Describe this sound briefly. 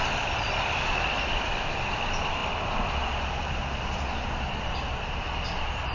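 Outdoor bird ambience.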